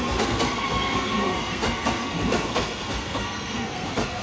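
A train moving through a station, its wheels clicking over the rail joints over a steady whine and rumble.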